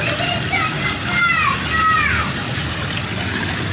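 A young child's faint, high-pitched voice, a few short falling calls or cries, over a steady low background hum of the pool area.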